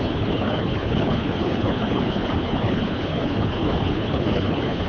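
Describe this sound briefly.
Rapids of a fast creek rushing steadily over boulders: a constant, even wash of white water.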